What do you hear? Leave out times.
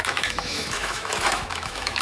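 Stiff clear plastic packaging crinkling and clicking irregularly as action-figure accessories are picked and worked loose from it by hand.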